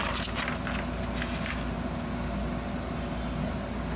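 Paper rustling with light handling clicks as a sheet is laid over an ID card on a copier's scanner glass, over a steady low hum. The rustling fills about the first two seconds; another short rustle comes near the end.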